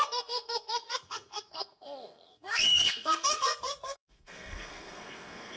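High-pitched human laughter: a shrill held squeal breaking into rapid ha-ha-ha pulses, heard twice and ending about four seconds in. A faint steady background hiss follows.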